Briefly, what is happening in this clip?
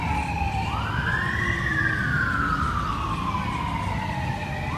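Emergency vehicle sirens wailing, at least two sounding out of step with each other.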